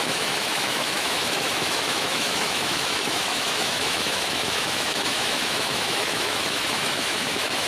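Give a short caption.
Heavy rain and rushing floodwater on a street, a steady hiss of falling rain and running water.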